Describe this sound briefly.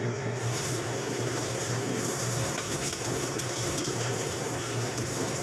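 Kitchen clatter.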